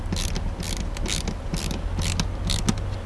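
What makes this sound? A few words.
ratchet screwdriver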